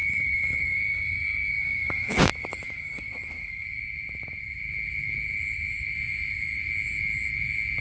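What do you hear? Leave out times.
Insects calling outdoors at dusk.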